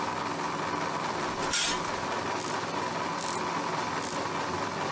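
A miniature DIY rice mill running, its small motor and belt-driven huller making a steady whirring hum. A few short hissing bursts come about once a second, the first and loudest about two seconds in.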